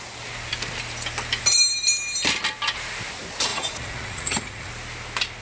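Tools and gear being shifted around on a wooden workbench, with a ringing metal clank about two seconds in and a few sharp knocks after it. Under them is the steady rumble of a rain and hail storm with wind.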